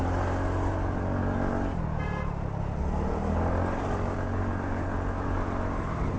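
TVS Ntorq scooter's single-cylinder engine running under way, its pitch dipping about two seconds in and climbing again as the throttle is eased and reopened. A brief high tone sounds about two and a half seconds in.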